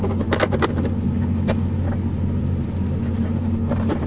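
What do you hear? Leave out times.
Hard plastic RC body parts clicking and tapping as hands handle them and fit a small part onto the interior tub, over a steady low hum.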